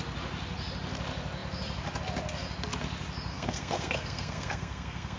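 Wood fire burning in a clay stove under a wok of boiling water, a steady fluttering low rumble, with a few sharp cracks as dry instant-noodle cakes are broken into the pot. A short high chirp repeats about once a second behind it.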